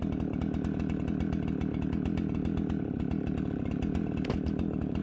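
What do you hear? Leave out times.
Two-stroke chainsaw idling.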